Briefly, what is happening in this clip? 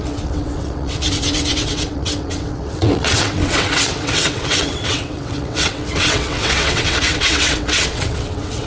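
Foam brush and paper towel rubbing over thin wooden strips in short strokes as wood stain is brushed on and wiped off, with a faint steady hum underneath.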